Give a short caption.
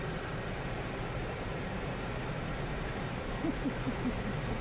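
Steady in-cabin noise of a car rolling slowly down a steep brick-paved street.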